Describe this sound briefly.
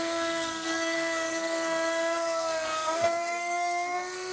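A Milwaukee M18 Fuel cordless jigsaw cutting through a glued-up 2x6 pine panel, in short stretches broken by brief gaps.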